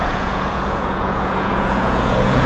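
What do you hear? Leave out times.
Road traffic: a vehicle passes close by.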